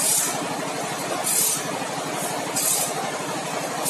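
Automatic band saw blade sharpening machine running, its grinding wheel giving a short high hiss against the blade about once every 1.3 seconds, three times here, as it works tooth by tooth over the machine's steady mechanical running.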